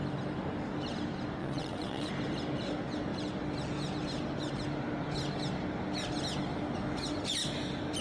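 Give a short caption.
A group of rose-ringed parakeets squawking.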